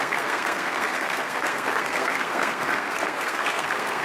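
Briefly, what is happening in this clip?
A large audience applauding at length.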